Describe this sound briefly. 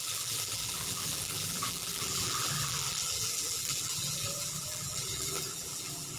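Chopped onions sizzling in hot cooking oil in a pan.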